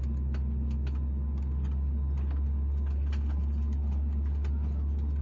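Cabin noise of an Airbus A320neo taxiing: the steady low hum of its Pratt & Whitney geared turbofan engines at taxi power, with scattered light clicks.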